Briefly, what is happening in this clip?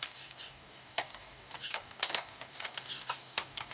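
Yellow-tailed black cockatoos feeding in a tree.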